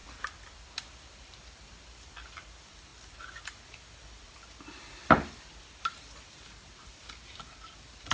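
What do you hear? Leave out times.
Scattered light clicks and knocks of a spatula, ink cup and screen frame being handled on a wooden workbench, with a few louder knocks among them.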